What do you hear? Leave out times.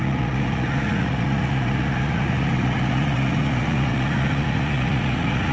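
John Deere 5045D tractor's 45 hp three-cylinder diesel engine running steadily under load as it drives a Shaktiman rotavator through a flooded paddy field.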